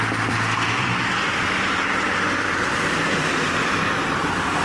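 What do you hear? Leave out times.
Road traffic: cars passing on the asphalt with steady tyre noise.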